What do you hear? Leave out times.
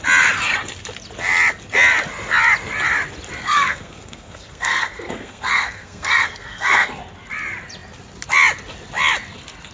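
A flock of house crows cawing.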